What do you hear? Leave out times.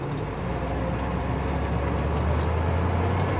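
1981 Chevrolet Camaro Z28's V8 engine running as the car is driven, heard from inside the cabin with road noise.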